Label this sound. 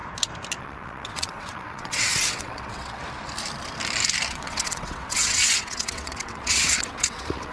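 carabiner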